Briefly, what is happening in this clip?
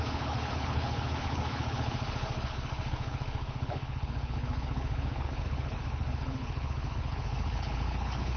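Excavator's diesel engine running steadily with a continuous low throb.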